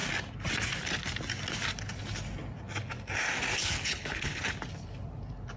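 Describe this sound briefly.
The small folding knife blade of a SOL Origin survival kit slicing through the edge of a sheet of paper: a paper-cutting sharpness test. It makes several short scraping cuts.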